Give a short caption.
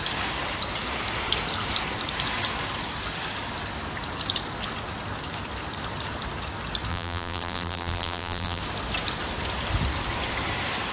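Water from a garden hose shower nozzle spraying over a car's bodywork and windscreen and splashing onto concrete: a steady hiss of running, splashing water.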